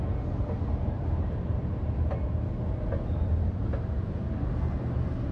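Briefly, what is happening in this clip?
An escalator and the building's machinery running: a steady low hum and rumble.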